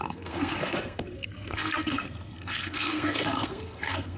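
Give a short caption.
A metal ladle stirring thick daliya (cracked-wheat porridge) in a large aluminium pot, scraping the pot in repeated strokes with sharp clicks where it knocks the metal.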